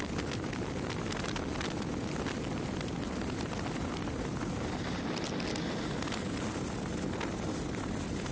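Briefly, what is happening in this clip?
Steady, loud wind rumble on the microphone of a moving motorcycle, mixed with the bike's running engine and road noise.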